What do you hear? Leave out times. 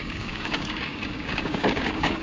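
Mountain bike riding fast down a dirt trail: tyres rolling over the ground with frequent rattles and clicks from the bike, under rumbling wind noise on the action camera's microphone.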